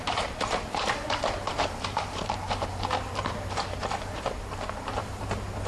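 Hoofbeats of a ridden Missouri Fox Trotter filly on hard-packed ground: an even clip-clop of about three to four strikes a second. The hoofbeats grow fainter over the last couple of seconds as the horse moves away.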